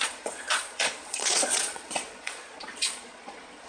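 Handling noise: a string of irregular light clicks and rustles, thickest in the first two seconds and thinning out near the end, as the phone filming is moved around.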